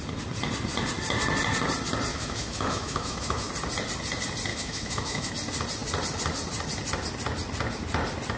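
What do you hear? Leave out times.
Rapid, even scratching on a volleyball as its valve is worked on by hand.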